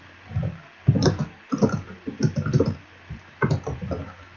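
Computer keyboard typing: a run of faint, irregularly spaced keystrokes.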